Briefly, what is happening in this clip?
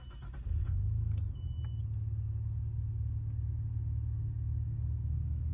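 Nissan Skyline R32 GT-R's RB26DETT twin-turbo straight-six with an HKS cutback exhaust, heard from inside the cabin.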